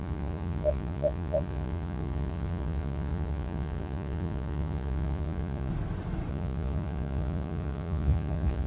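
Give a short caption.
Steady low rumble of a 2022 Nissan Pathfinder idling and creeping forward, heard from inside the cabin.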